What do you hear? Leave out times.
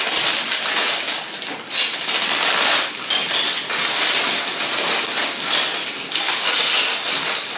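Handling of a Lego set's packaging and pieces: irregular rustling and crinkling with light clicks and clatter of plastic.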